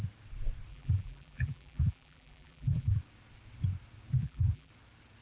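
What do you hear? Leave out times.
Computer keyboard being typed on to enter numbers into a data table: about a dozen short, dull, irregular thuds.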